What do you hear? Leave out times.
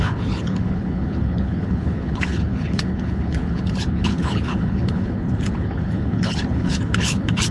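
Eating from a plastic takeout rice bowl: a plastic fork scraping and clicking against the bowl in scattered short bursts, over the steady low hum of a car's cabin.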